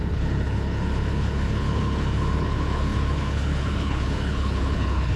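ATV engine running steadily under way, a low drone with a faint whine that rises and falls slightly over it.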